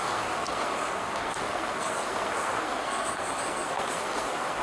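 Steady outdoor background hiss, with a few faint, high, short bird chirps around the middle and one brief soft sound about four seconds in.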